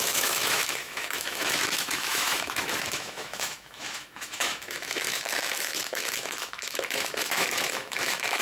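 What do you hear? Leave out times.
Foil packaging of Panini Adrenalyn XL trading-card starter packs crinkling in irregular bursts as hands open and handle it, with a few short pauses.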